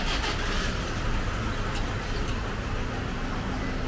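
Steady rumble of distant motorway traffic, with a few faint clicks.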